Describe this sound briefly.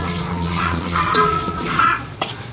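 Metal spatula scraping and knocking against a wok as seeds are stirred while dry-toasting, in irregular strokes. Chickens cluck in the background.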